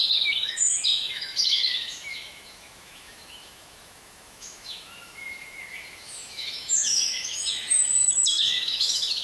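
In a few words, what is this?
songbird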